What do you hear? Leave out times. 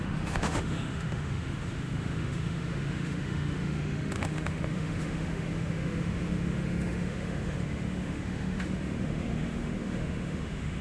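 Steady hum of street traffic.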